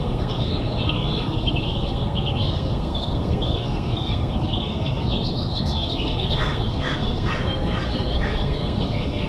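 A chorus of small birds chirping and twittering, with a run of quicker, sharper calls about six and a half seconds in, over a faint low rumble.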